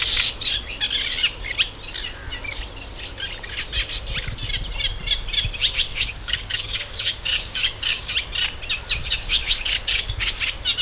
frogs and birds recorded early morning